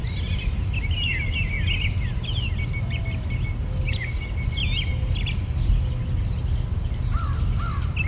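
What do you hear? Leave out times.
Nature ambience: insects chirping in a steady, rapid pulse, with birds calling in many short, quick-sliding chirps over a constant low rumble.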